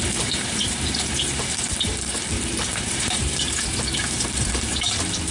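Ginger slices frying in shallow oil in a metal wok: a steady sizzle with small crackling pops. A metal spatula moves them around, knocking sharply against the wok twice, about three and five seconds in.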